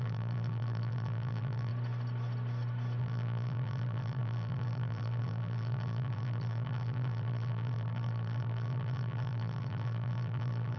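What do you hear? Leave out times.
Jet BD-1340-R metal lathe running with a steady low hum, its spindle turning a square steel block in a four-jaw chuck at slow speed while a high-speed steel bit takes a facing cut.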